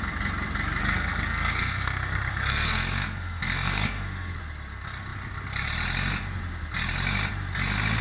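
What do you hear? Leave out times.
Ursus C-360's four-cylinder diesel engine running through a new upright silencer.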